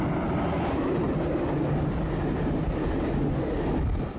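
Diesel limited-express train running along the track, heard from on board: steady running noise of wheels on rail and engine, easing a little near the end.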